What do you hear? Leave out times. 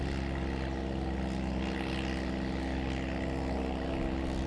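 Vintage farm tractor's engine running under full load as it drags a weight-transfer pulling sled, its pitch slowly sinking as the engine is pulled down by the building load.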